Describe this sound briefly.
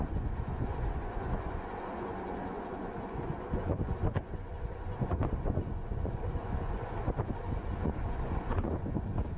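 Wind buffeting the microphone on a moving e-bike, a loud, gusting rumble over steady riding noise.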